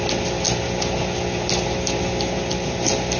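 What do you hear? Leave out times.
Guinea pig eating fresh herbs: faint, irregular small clicks and crunches of chewing.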